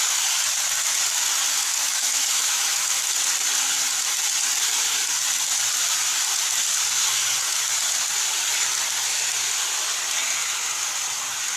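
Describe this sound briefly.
Model train (an EF81 locomotive hauling 14-series coaches) running past on plastic viaduct track: a steady, hissy rush of small wheels on rails with a faint motor hum beneath.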